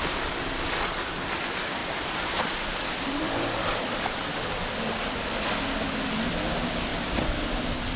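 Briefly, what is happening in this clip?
Waves and surf washing through the inlet as a center-console boat's outboard engines drone faintly underneath, their pitch wavering.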